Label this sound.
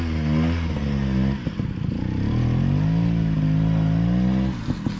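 dirt bike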